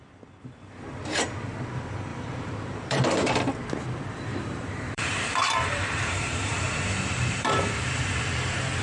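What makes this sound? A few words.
cooking pan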